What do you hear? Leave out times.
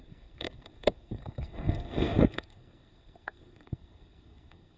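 Muffled underwater handling noise from a submerged camera: scattered sharp clicks and knocks.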